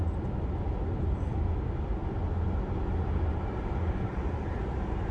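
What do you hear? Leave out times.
Steady road and tyre noise from a car cruising at highway speed, heard inside the cabin.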